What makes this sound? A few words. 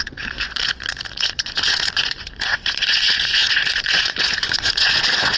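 booster pack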